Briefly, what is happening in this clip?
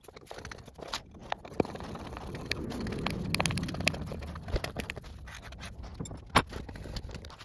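Hand tools worked on wood.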